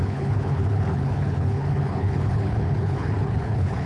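Monster truck engine running loud and steady, filling an indoor arena.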